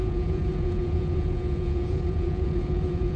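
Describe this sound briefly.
Jet airliner engines running at taxi power, heard from inside the cabin: a steady low rumble with one clear, unchanging hum on top as the plane rolls along the taxiway.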